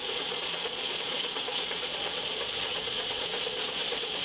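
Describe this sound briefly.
Large heavy-duty belt sander running while the flange face of a cast-iron exhaust manifold is pressed onto the belt and ground flat, a steady, continuous grinding hiss.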